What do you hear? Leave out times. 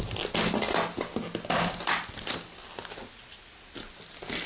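Aluminium hard carrying case handled on a table: a few sharp knocks and clicks as it is turned and opened.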